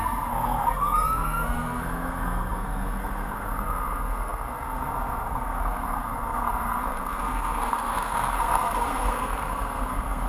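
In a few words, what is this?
siren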